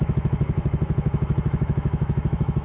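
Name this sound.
motorcycle exhaust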